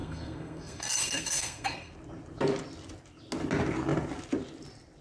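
Metal ladle stirring simmering duck curry in a metal pot, clinking and knocking against the pot: a quick cluster of clinks about a second in, then a few scattered knocks, as the just-added rock sugar, MSG and salt are stirred in.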